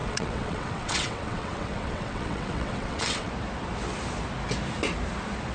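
Camera shutters clicking, about six single clicks at irregular intervals over a steady low background rumble, the sharpest about four and a half seconds in.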